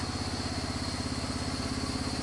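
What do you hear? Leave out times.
Sawmill band saw running steadily while mahogany is fed through it and ripped into planks.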